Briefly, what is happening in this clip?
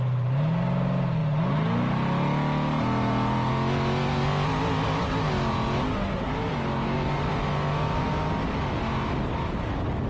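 Trophy Truck's 1000-plus-horsepower engine running hard, heard from inside the cockpit. It climbs in pitch as it accelerates from first gear.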